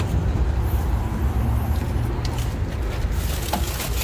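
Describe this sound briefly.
Steady low rumble of cars in a car park.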